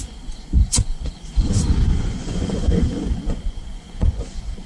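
Handling noise from a handheld camera: rustling and low rumbles with a few sharp clicks, over a faint, steady, high-pitched tone.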